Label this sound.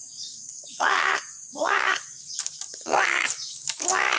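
bird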